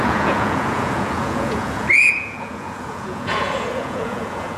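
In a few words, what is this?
steam locomotive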